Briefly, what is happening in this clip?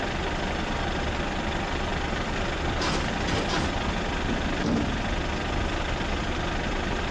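Nissan NT400 truck's engine idling steadily.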